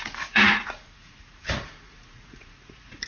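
Tarot cards being gathered up and handled on a table: papery rustling and shuffling, with a sharp knock about half a second in, then a few faint taps.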